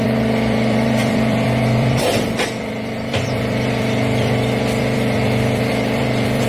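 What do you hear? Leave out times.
Hydraulic power unit of a horizontal rag baler running with a steady hum.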